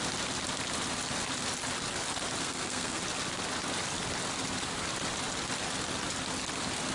Rain in a corn field, near
REC: Rode NT-2
17 November 2015, ~03:00